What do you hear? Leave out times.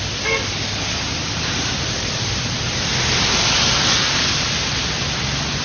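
Road traffic on wet asphalt.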